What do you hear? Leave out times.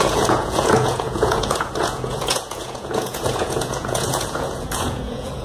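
Whole spices, cinnamon among them, crackling and sizzling in a little hot oil in a frying pan, with many irregular sharp pops.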